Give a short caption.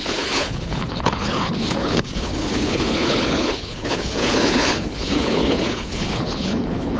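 Wind buffeting the microphone during a snowboard run.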